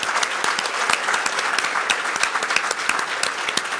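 An audience applauding: many hands clapping together in a steady, dense patter.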